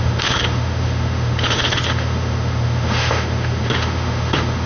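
Canon SX510 HS compact camera's lens mechanism making short bursts of clicking and rattling, five in all, over a steady low hum. It is the sign of the camera's fault that brings up its E32 error.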